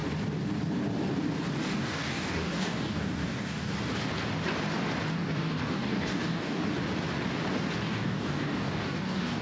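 Steady low rumble of city traffic, with a hiss and scattered faint ticks above it.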